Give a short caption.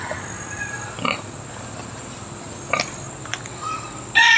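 Native boar champing its jaws.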